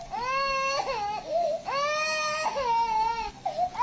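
A series of high, drawn-out crying wails, about five in a row, each held for around half a second to a second, some bending in pitch.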